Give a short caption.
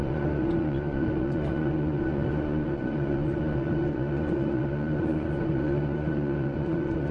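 Boeing 737 cabin noise while taxiing: the jet engines run at low power with a steady, loud hum and several constant tones.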